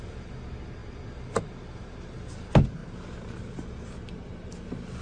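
Two sharp clicks from a car's interior fittings being handled, about a second apart, the second louder, over a steady low hum.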